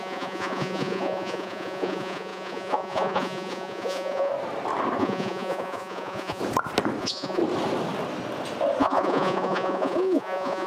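Bowling alley din: a bowling ball is rolled down the lane and crashes into the pins with a few sharp impacts about two-thirds of the way in, over a steady murmur of voices and other lanes.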